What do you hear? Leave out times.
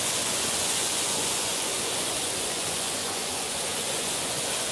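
River water rushing over rock slabs in shallow rapids at the lip of a waterfall.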